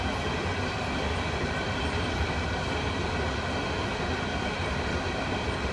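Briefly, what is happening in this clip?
Open-top hopper cars of a freight train rolling past, a steady rumble of steel wheels on rail with several steady high-pitched tones running over it.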